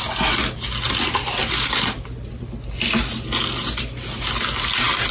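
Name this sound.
plastic film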